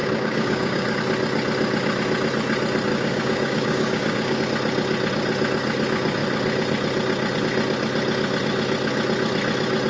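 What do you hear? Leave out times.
A motor vehicle's engine idling steadily, with an even hum that does not change.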